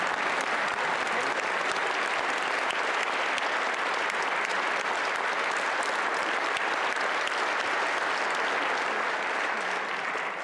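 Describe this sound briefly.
Audience applauding steadily.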